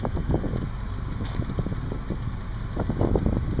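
Low rumble inside a car cabin, with wind buffeting the microphone and scattered small irregular clicks.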